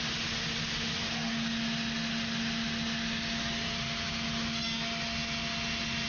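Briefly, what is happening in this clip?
CNC router spindle turning a HeliCut / WhisperCut combination cutter at speed and milling the edge of a veneered chipboard panel: a continuous loud machining noise with a steady whine held under it.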